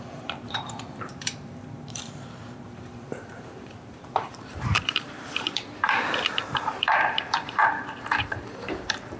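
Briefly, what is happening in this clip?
Scattered light metallic clinks and taps of parts and hand tools as cam chain tensioners are fitted into a Porsche 993 engine's chain housing.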